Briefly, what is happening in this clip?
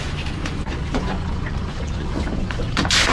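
Small boat's outboard motor running at a steady idle.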